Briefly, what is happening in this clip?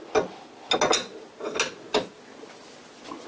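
Metal-on-metal clinks, taps and scrapes of hand work on a small metal lathe, including a chuck key turning in the three-jaw chuck. Irregular sharp knocks throughout.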